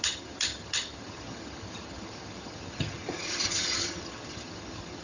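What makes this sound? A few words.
paintbrush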